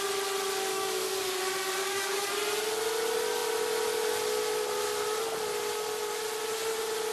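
Electric motors and propellers of a multirotor FPV drone in flight, heard from a camera mounted on the drone: a loud, steady whine that dips slightly in pitch and comes back up as the throttle changes, over a hiss of rushing air.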